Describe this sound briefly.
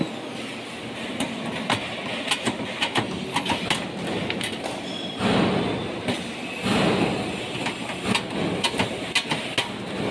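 Sheet-metal light-fixture parts being handled and fitted: frequent light metallic clicks and clinks, with several short scraping rushes.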